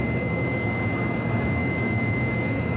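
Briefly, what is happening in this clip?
Steady background roar of a large indoor exhibition hall, with a constant high-pitched whine over it.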